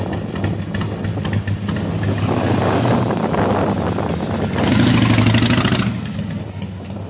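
Big V-twin motorcycle engines running at low revs as the bikes roll off, with one engine opening up louder for about a second just past the middle before easing back.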